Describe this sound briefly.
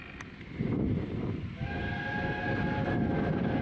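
Steam locomotive and train passing.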